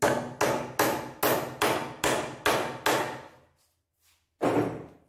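Hammer driving a nail into the wooden frame of a sawhorse: eight quick, even blows, about two and a half a second, then a pause and one more blow.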